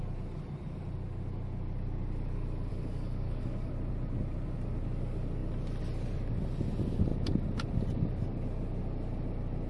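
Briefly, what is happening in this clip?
Renault Duster's engine heard from inside the cabin, running with a steady low hum at idle.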